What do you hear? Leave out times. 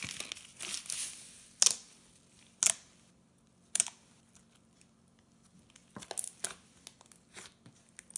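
Slime being squeezed, stretched and poked by hand, making irregular sharp pops and crackles.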